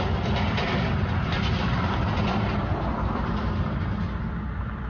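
Heavy cargo truck's diesel engine rumbling with a clattering rattle as it drives away down the grade, the sound fading as it pulls into the distance.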